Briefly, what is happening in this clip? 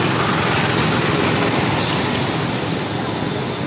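Noise of a passing vehicle, slowly fading away.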